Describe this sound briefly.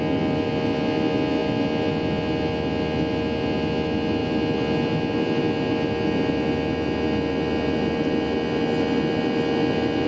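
Cabin noise of a Boeing 737-800 in flight: the steady drone of its CFM56 engines with several held whining tones over rushing air.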